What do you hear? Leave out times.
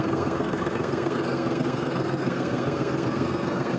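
A motor running loudly and steadily with a fast buzzing, engine-like sound.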